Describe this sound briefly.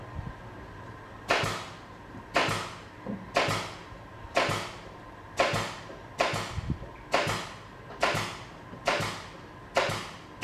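Paintbrush strokes on watercolour paper.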